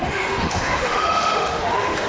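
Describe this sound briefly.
Spectators shouting and calling out encouragement to runners on the track, several voices overlapping, some calls drawn out.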